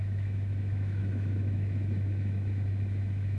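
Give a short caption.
Steady low machine hum from workshop equipment.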